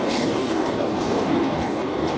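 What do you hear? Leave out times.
EMD GT22 diesel locomotive passing close.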